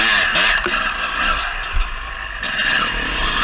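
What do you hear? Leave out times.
Dirt bike engine revving up and down under load as it climbs a loose sand slope, the pitch rising and falling repeatedly.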